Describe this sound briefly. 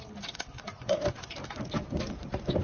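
Hot oil sizzling and crackling steadily around balls of plantain puff puff batter deep-frying in a pot.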